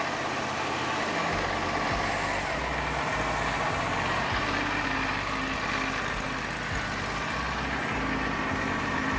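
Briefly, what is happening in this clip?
Wood-Mizer LT40 Wide portable sawmill running steadily, its engine driving the band blade through a monkey pod log.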